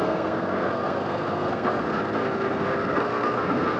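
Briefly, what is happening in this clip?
Yamaha R15 V4's 155 cc single-cylinder engine running at speed under heavy wind rush on the microphone.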